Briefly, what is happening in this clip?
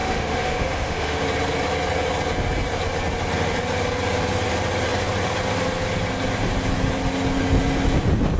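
Ford Ranger pickup driving on a dirt road, heard from inside the cab: steady engine hum over tyre and road rumble.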